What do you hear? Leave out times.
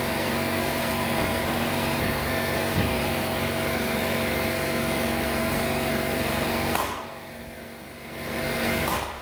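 Air compressor running, a steady motor hum with several tones.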